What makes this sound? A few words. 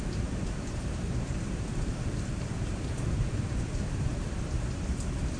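thunder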